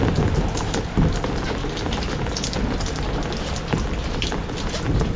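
Rain falling steadily, with many individual drops tapping sharply on an umbrella overhead, scattered irregularly throughout.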